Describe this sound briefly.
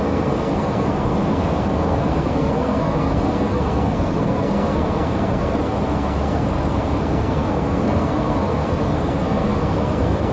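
Escalator running.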